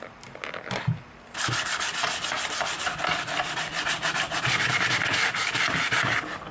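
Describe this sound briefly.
A hand rubbing briskly back and forth along a bicycle fork blade.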